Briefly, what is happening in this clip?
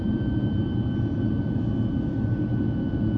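Cabin noise of a Boeing 767-400 airliner: a steady heavy rush of jet engine and air noise.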